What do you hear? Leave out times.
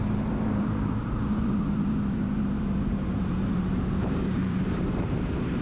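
Motorcycle engine running steadily.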